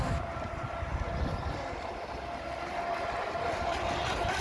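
RC speedboat's motor running with a steady whine as the boat planes across the pond.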